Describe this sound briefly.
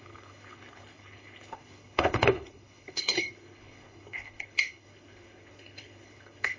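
A metal teaspoon clinking against a ceramic mug as tea is made and stirred.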